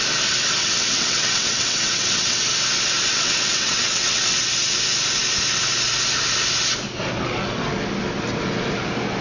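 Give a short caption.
Oxy-fuel cutting torch hissing steadily as it cuts through the steel of a dump truck's fantail.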